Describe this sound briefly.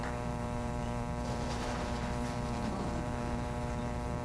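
Steady electrical mains hum from the sound system.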